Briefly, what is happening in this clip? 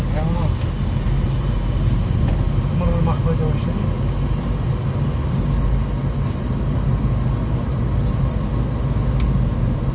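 Steady low rumble of road and engine noise from inside a moving car.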